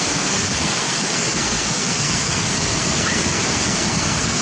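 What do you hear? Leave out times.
Steady rushing outdoor background noise.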